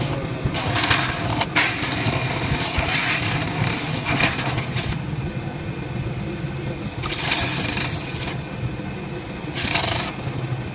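A woodworking power tool's motor running steadily, with repeated bursts of cutting or scraping on wood, each lasting about a second, a few seconds apart.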